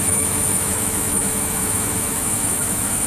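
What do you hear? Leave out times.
Ultrasonic cleaning tank running.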